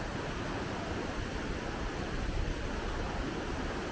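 Whitewater rapids of a river running high, a steady rushing roar of water.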